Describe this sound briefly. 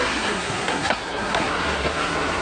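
Hong Kong MTR Light Rail trams running on the rails: wheel-on-rail rolling noise with a few sharp clicks as a Comeng Phase I car crosses the pointwork and moves away. After a cut, a Kawasaki Phase II car approaches round a curve.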